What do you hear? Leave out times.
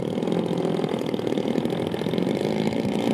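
Extreme Flight Extra 300 LX radio-controlled aerobatic plane taking off and flying.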